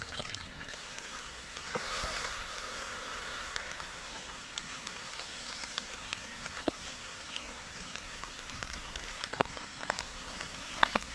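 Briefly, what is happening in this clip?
Underground water trickling out from under stones in a muddy bank, with rain falling and scattered sharp drips and ticks.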